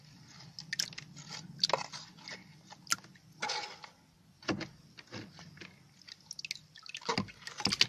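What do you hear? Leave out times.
Black river mud being scraped and prodded out of a small metal cash box with a rusty rod, squelching and dripping into a tub of water, with scattered sharp clicks and taps of the rod against the tin.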